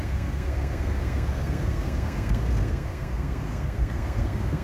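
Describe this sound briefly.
Truck engine and road noise heard inside the cab while driving at steady speed: a continuous low rumble with a faint steady hum.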